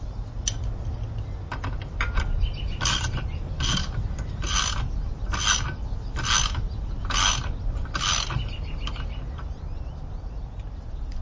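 Socket ratchet wrench clicking through about seven strokes, roughly one a second, as the propeller nut on a Mercury 40 hp four-stroke outboard is tightened, with a few lighter clicks before them.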